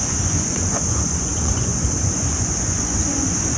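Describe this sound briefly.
Steady high-pitched insect chorus, a continuous trill of crickets, with a low uneven rumble of movement underneath.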